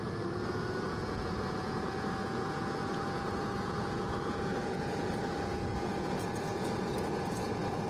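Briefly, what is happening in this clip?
Forced-air used-oil blue-flame burner running.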